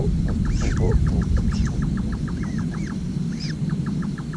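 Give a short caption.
Animal calls at night.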